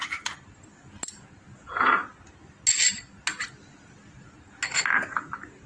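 A small glass bowl clinking and knocking as it is handled and set down on a hard surface: a rattle of clinks at the start, then a few separate sharp clicks and knocks with soft handling noise between them.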